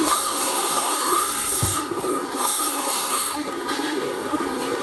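Rustling and rubbing of a fabric cat tunnel as a puppy pushes and scrabbles inside it, in two spells of a second or more each, with a dull thump just before the break.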